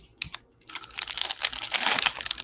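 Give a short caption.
Trading cards clicking and tapping as they are sorted by hand.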